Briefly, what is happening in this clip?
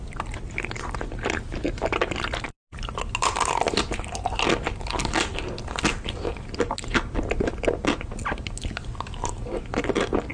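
Close-miked biting and chewing of chocolate-coated ice-cream treats: irregular crunches and crackles of the coating mixed with wet chewing mouth sounds.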